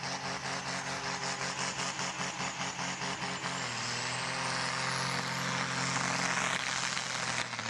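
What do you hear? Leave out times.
Turbocharged diesel pulling tractor running hard down the track.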